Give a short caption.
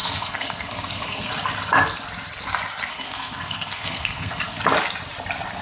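Chicken and long beans sizzling steadily in a wok as they are stir-fried, with a few sharp clanks of the spatula against the metal.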